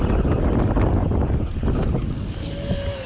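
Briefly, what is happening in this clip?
Heavy wind buffeting the microphone on a boat at sea, with the sea and the boat underneath.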